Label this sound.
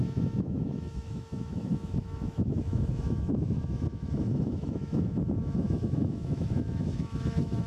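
model aircraft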